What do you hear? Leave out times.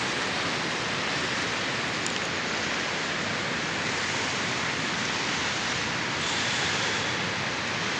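The Kunhar, a fast mountain river, rushing over rocks and boulders: a steady, unbroken sound of white water.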